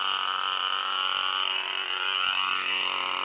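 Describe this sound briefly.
O.S. .28 two-stroke glow engine of a 1980 GMP Cricket RC helicopter running.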